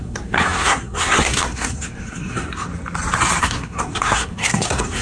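Sticker sheets in a sticker book rustling and flapping as they are leafed through by hand, with scattered light clicks and paper scrapes in two busier stretches, about a second in and again around three to four seconds in.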